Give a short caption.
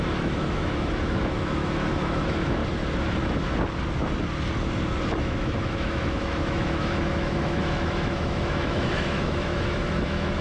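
Motorcycle running at a steady cruise on the road, with wind rushing over the microphone.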